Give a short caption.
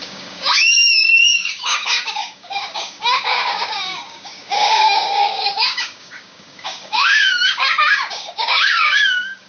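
A small child laughing and squealing several times over.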